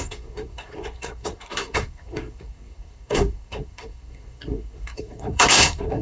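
Light clicks and taps of metal door-handle parts and fixing screws as the screws are pushed through the lever handle and turned in by hand, with a louder clatter about five and a half seconds in.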